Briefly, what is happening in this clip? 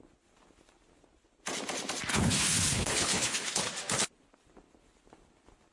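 Automatic gunfire in two long rapid bursts.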